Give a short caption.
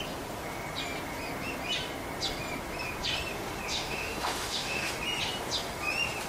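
Mute swan cygnets peeping.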